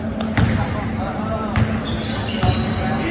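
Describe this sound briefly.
A basketball bouncing on a hardwood gym floor, with short high sneaker squeaks and players' and spectators' voices echoing around the hall over a steady low hum.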